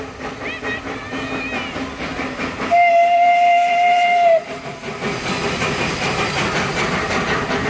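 A small narrow-gauge steam locomotive sounds its steam whistle once, a steady single-pitched blast of about a second and a half, as it passes close by. Around the blast, the engine and its carriages rumble and clatter along the track.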